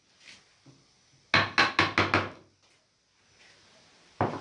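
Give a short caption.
Wood-carving chisel being struck into a wooden relief panel.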